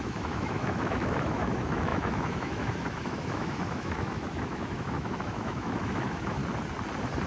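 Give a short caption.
Steady wind buffeting the microphone over waves breaking in shallow surf.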